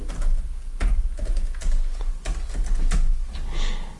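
Typing on a computer keyboard: faint, irregular key clicks as a short filename is typed.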